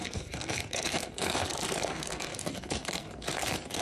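Clear plastic packaging bag crinkling and crackling irregularly as it is handled and cut open with scissors.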